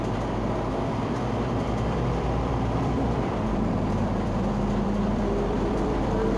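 Scania K250UB city bus's biodiesel engine running under way, its pitch shifting as the bus changes speed. A higher whine rises near the end.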